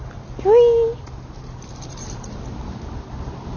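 A single short vocal sound about half a second in that rises quickly and then holds its pitch briefly, like a quick questioning "hm?".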